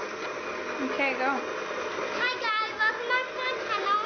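A young girl's high voice in short vocal sounds, twice, over a steady whirring background noise.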